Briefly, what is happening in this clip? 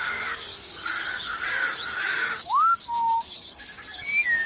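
Parrots calling.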